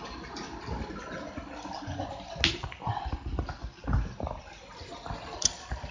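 An HO-scale model train running on a layout, a faint steady running noise, with irregular low thumps in the middle and two sharp clicks, one a third of the way in and one near the end.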